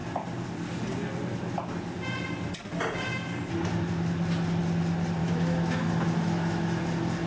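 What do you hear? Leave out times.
Commercial kitchen at work: scattered clanks and clatter of metal pots and utensils over a background of food frying.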